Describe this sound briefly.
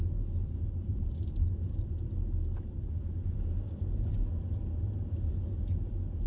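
Steady low rumble of a car driving on a wet road, heard from inside the cabin.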